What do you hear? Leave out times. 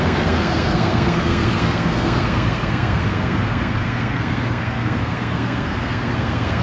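Steady low engine drone with a few held low tones, unchanging in level.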